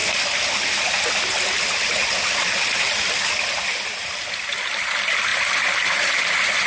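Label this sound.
stream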